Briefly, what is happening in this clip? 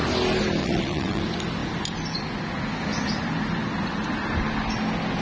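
Steady roadside traffic noise with vehicle engines running close by, and a few light clinks of a metal spoon against a ceramic bowl.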